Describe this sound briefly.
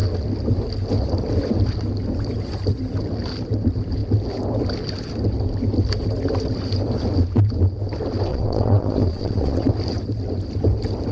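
Sea kayak under sail and paddle, moving through choppy water: water rushing and splashing along the hull and paddle blades, with irregular splashes from the strokes. Wind buffets the microphone with a heavy low rumble.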